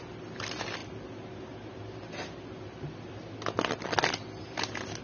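A deck of oracle cards being shuffled by hand, in a few short bursts of rapid card flicks with pauses between.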